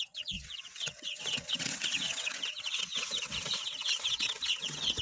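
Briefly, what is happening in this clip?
Silkie chickens calling.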